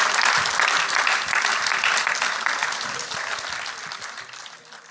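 Audience applauding at the end of a lecture, with one nearby pair of hands clapping loudly at an even beat of about two and a half claps a second over the general applause. The applause fades away over the last two seconds.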